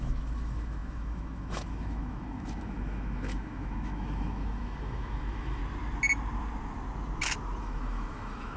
Sollefteå, Sverige - Posting a letter
On the World Listening Day of 2012 - 18th july 2012. From a soundwalk in Sollefteå, Sweden. Dropping a letter in the mailbox opposite the beer brewery in Sollefteå, then taking a picture of the same. WLD